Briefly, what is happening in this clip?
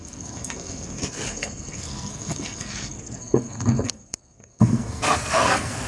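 Outdoor ambience: a steady high-pitched insect trill over a haze of passing traffic, with a few footstep thumps.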